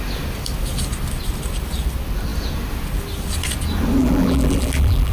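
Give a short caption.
Crochet hook and yarn being handled while slip stitches are worked.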